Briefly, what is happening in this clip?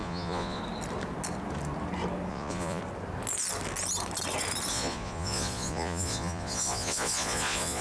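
A chained dog jumping up and playing with a man.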